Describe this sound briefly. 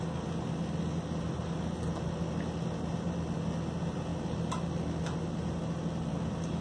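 Small electric water pump humming steadily while it fills the pipe and piezometer tubes, with the valve closed toward shutoff head.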